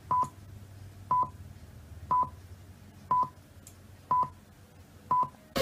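Film countdown leader: six short, steady, high beeps, one a second, each with a faint click, over a low projector-like hum. About five and a half seconds in, a loud rush of noise cuts in.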